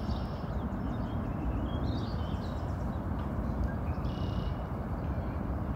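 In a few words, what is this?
outdoor ambience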